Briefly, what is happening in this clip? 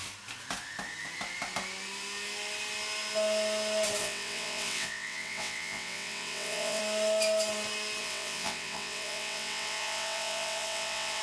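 Centrifugal juicer's motor running with a steady whine while produce is pressed down its feed chute.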